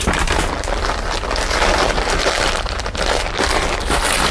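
Plastic packaging crinkling and rustling in the hands, a steady crackle of many small clicks, as items are handled and put back into their bags.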